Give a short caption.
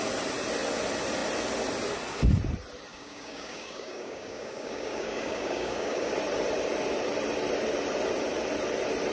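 Handheld hair dryer blowing steadily.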